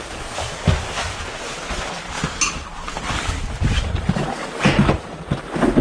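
Footsteps going out through a door, with the door's latch and handle clicking and clinking: a click about a second in, a sharp metallic rattle midway, then heavy thuds near the end.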